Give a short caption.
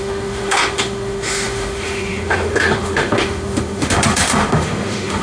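Cups and containers handled on a kitchen counter.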